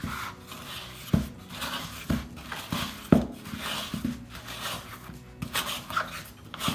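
A silicone spatula scraping around the inside of a plastic mixing bowl, loosening sticky risen bread dough from the sides. Several irregular soft knocks come from the bowl as it is worked.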